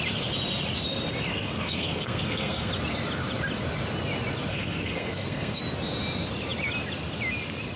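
Wild birds singing: several small birds chirping and trilling in quick repeated notes, over a faint steady background hiss.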